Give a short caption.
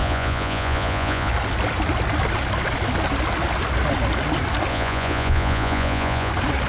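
Shallow brook running over stones and rocks, a steady rushing babble, with a low rumble underneath.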